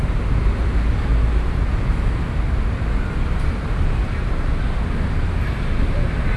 XingAn Park, Taipei - in the Park
in the Park, Traffic Sound, Motorcycle Sound, Pedestrians on the road, Birds singing, Binaural recordings, Zoom H4n+ Soundman OKM II
8 February 2014, 13:47